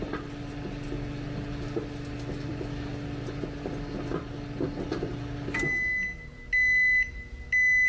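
A Hamilton Beach microwave, converted to a UV curing station, runs its cooling fan and turntable motor with a steady hum. The hum stops about five and a half seconds in as the timer runs out. The control panel then beeps repeatedly, about once a second, to signal the end of the cycle.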